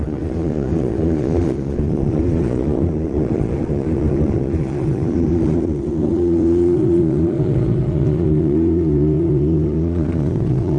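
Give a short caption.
Outboard motor of a small open boat running steadily under way, with wind on the microphone and water rushing past the hull.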